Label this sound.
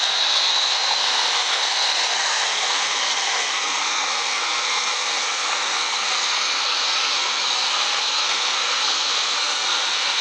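blowtorch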